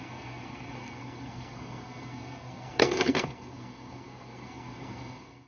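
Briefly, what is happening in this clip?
Steady low hum of a kitchen fan.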